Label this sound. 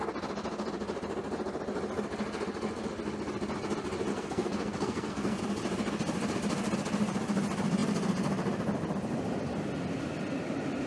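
steam locomotive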